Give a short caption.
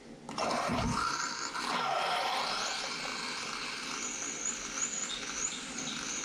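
Beer pouring from a stainless draft faucet into a glass.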